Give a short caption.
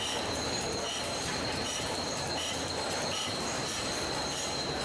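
Running stationary gas engine among other running machinery.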